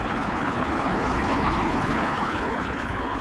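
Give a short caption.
Road traffic.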